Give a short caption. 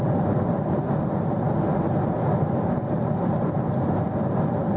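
Steady cabin noise of a Boeing 777-300 in cruise flight, engines and air rushing along the fuselage, heard from a window seat.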